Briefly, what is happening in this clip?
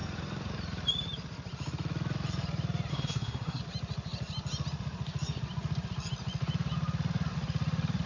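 Small single-cylinder four-stroke motorcycle engine running steadily at low revs as the bike is ridden slowly over rough dirt ground, with faint high chirps and clicks now and then.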